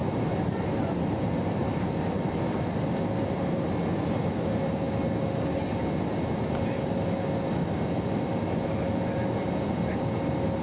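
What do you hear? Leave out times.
Cabin noise of an Airbus A321 climbing after takeoff, heard from a window seat over the wing: a steady, loud rush of jet engine and airflow noise with a few faint steady tones in it.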